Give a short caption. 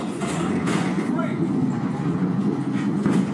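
Muffled, indistinct voices over a steady low rumble.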